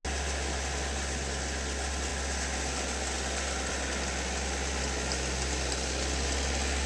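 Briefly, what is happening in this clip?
Compact farm tractor's engine running steadily while it tills a flooded rice paddy, heard with a steady hiss.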